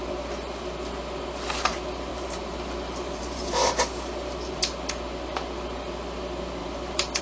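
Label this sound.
button clicks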